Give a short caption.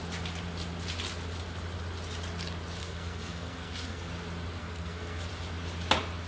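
Self-serve car wash high-pressure wand spraying a car, with the steady hum of the bay's pump under the hiss of the water.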